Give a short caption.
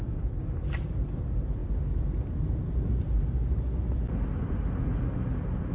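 Steady low rumble of road and engine noise heard from inside a moving car's cabin.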